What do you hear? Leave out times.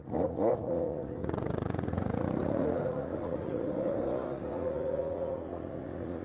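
Motorcycle engines idling steadily, with a few short sharp sounds over the top.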